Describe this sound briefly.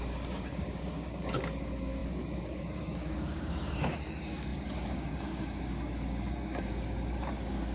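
Caterpillar backhoe loader's diesel engine running steadily under hydraulic load while the bucket digs mud from a flooded ditch.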